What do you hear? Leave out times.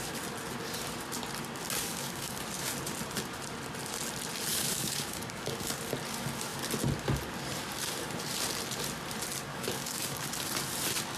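Plastic shrink-wrap crinkling and tearing as it is pulled off a cardboard box.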